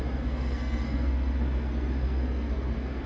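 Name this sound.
train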